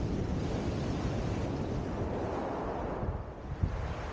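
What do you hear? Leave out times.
Surf breaking and washing up a shingle beach.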